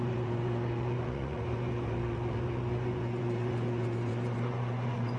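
Bench drill press motor running steadily with a hum while a twist bit drills out the bore of a brass part. A thin high whine joins in near the end.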